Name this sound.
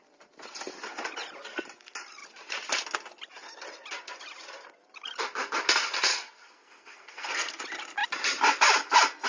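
metal roofing sheet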